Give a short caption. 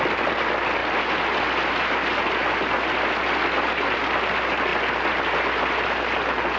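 Audience applause, steady and sustained without a break.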